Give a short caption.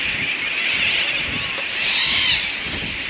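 Seabirds calling.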